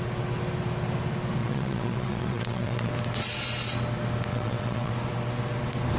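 A steady low mechanical hum, with a few faint clicks and a short hiss about halfway through.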